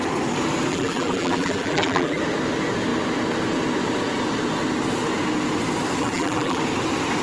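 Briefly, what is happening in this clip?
JCB backhoe loader's diesel engine running steadily under load while the backhoe arm digs.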